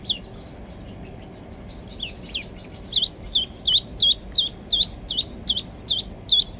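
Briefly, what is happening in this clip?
A duckling used as live bait for snakehead, peeping in short high calls that fall in pitch. A few scattered peeps come first.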